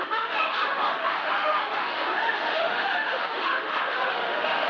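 Studio audience laughing steadily, many voices at once.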